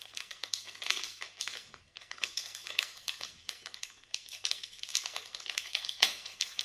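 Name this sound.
plastic wrapper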